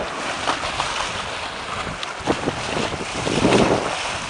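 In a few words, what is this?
wind and water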